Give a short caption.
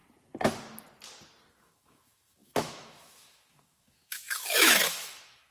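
Two sharp knocks on a tabletop as a wooden picture frame and a tape roll are handled.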